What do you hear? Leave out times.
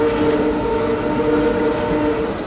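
A passenger train running at speed, heard from an open coach window, its wheels clattering over the rails.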